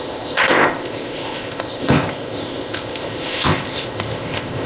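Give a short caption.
A knife knocking against a wooden cutting board while raw ribs are trimmed: about seven sharp knocks spread unevenly.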